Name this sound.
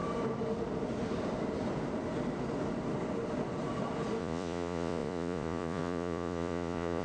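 subway train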